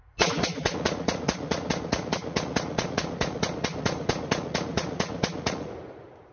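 A budget polymer-lower AR-15 rifle firing a rapid, even string of semi-automatic shots, about five a second, which stops abruptly near the end as the magazine runs dry and the bolt locks back.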